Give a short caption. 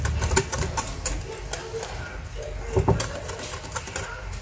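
Wire whisk and spatula beating a thin chocolate cake batter in a glass bowl: fast, busy clicking and scraping of the utensil against the glass.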